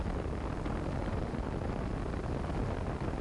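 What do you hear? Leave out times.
Wind rushing over the microphone of a camera aircraft in flight, with a steady low rumble.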